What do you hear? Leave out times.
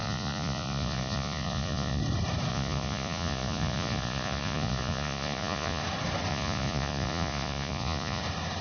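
Corn combine harvester's engine running steadily while the machine harvests corn.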